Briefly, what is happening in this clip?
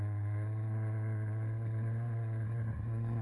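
Racing boat engine running at high revs, with water rushing past.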